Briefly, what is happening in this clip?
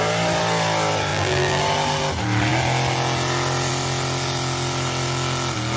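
Truck engines revving hard as they power through deep mud.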